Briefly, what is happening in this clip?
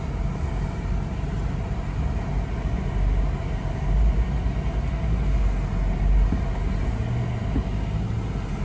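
Jeep driving slowly along a dirt trail, heard from inside the cabin: a continuous low engine and road rumble that swells and eases as it goes.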